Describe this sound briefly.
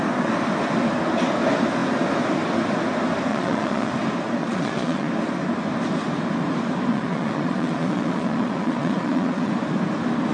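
Montreal Metro Azur rubber-tyred train heard from inside the car, running steadily through the tunnel between stations. It makes a steady rumble with a low hum.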